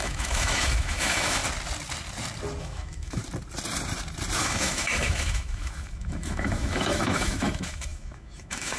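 Packaging crinkling and rustling in irregular bursts as barbecue grill parts are unpacked and handled, with a sharp knock about four and a half seconds in.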